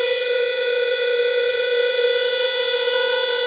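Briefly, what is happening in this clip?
A 120-volt Federal Signal Model 2 electromechanical siren, running on newly replaced field windings, winding up to a steady single tone.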